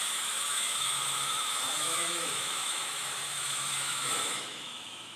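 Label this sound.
power tool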